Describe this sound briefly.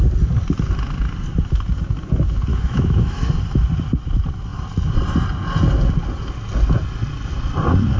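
Stels Guepard 850 ATV engine running as it is ridden over rough ground, the level rising and falling with throttle, with frequent irregular knocks and jolts.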